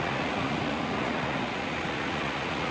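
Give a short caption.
Bombardier DHC8-Q400 turboprop noise.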